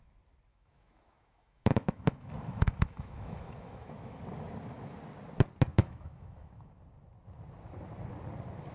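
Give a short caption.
Aerial fireworks bursting.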